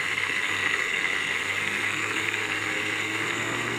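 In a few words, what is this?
blender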